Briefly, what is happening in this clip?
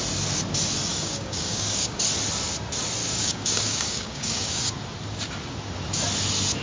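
Gravity-feed paint spray gun hissing with compressed air as paint is sprayed onto a car bumper.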